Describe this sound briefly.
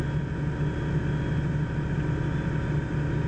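Diamond HK36 Dimona motor glider's piston engine and propeller running steadily, heard from inside the cockpit, with an even, unchanging drone.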